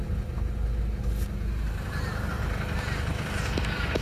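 A car's engine and road noise heard from inside the cabin as the car rolls slowly up to a stop, a steady low rumble. There are a couple of faint clicks near the end.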